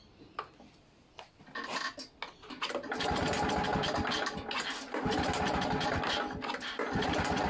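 Victa two-stroke lawn mower engine cranked over with its recoil pull-starter, spark plug out and a compression gauge in the plug hole, so it turns over without firing. It starts about three seconds in and runs as repeated pulls of the cord, with short breaks about two seconds apart.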